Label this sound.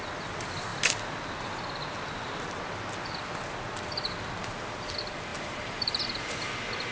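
ambient noise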